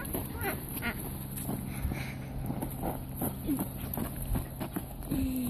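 Standard poodle puppies whining and yipping in short, wavering calls as they play, with scattered short clicks and rustles in between.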